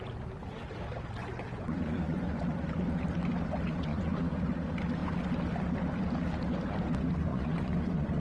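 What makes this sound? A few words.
ship engine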